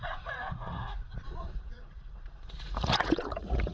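Voices calling at the water's surface, then from about two-thirds of the way in a loud rush of splashing and sloshing as a water-level action camera goes under, among divers' bubbles.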